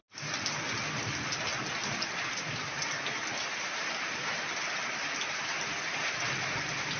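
Heavy rain pouring steadily onto a waterlogged lawn and puddles, a dense even hiss of drops, broken by two brief gaps of silence.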